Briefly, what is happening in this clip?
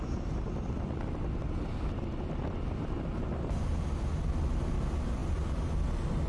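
Cabin noise of a vehicle driving on a highway.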